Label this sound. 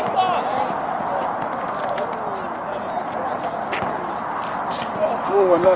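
players' voices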